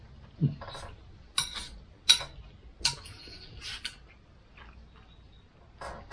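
Knife and fork clinking and scraping on a plate as a piece of steak is cut, with a few sharp clicks of metal on the plate between about one and a half and four seconds in.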